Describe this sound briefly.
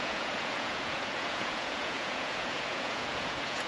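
River water rushing over a stony bed.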